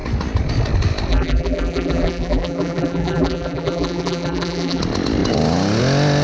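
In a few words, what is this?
chainsaw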